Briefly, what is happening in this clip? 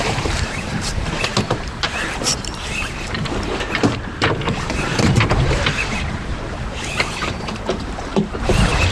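Wind buffeting the microphone and water slapping a small boat's hull, with scattered knocks and thumps on the fibreglass deck as a false albacore is landed and handled.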